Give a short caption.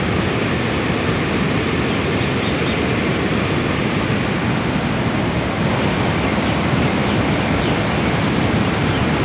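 Water rushing steadily through the Khandong Dam's open spillway gates, which have been opened to release water after heavy rain.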